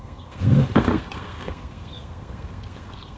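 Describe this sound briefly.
A dog barking.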